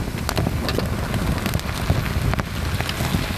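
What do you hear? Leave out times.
Wood campfire crackling and popping, many sharp snaps over steady heavy rain.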